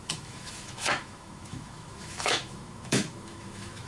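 Playing cards dealt one at a time onto a cloth-covered table: four short, light slaps at uneven intervals as the cards are flicked off the deck and land face down.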